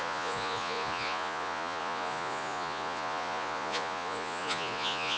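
Steady outdoor wind noise with a sharp click about a third of half a second in and two lighter clicks later, from handling the spod rod and reel. Faint bird calls start near the end.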